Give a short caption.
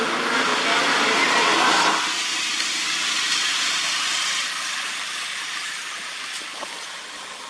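Steady outdoor background noise with indistinct voices.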